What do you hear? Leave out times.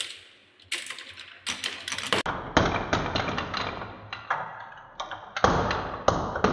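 Marbles rolling and clattering down wooden marble-run tracks and spirals: rapid clicks and rattles as they hit the wood and knock against each other, coming in runs with short pauses between them.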